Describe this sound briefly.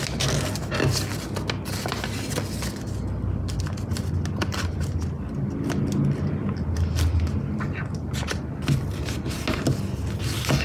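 A sheet of paper being folded and creased by hand on a tabletop: soft rubbing and crinkling, with scattered sharp crackles as the folds are pressed flat.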